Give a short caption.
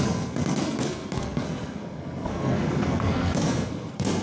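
Fireworks display: aerial shells bursting in a continuous barrage, sharp bangs one after another with a rumbling echo between them.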